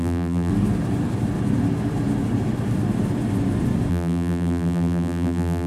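Domestic cat purring steadily while its chin is scratched, a low continuous rumble of contentment.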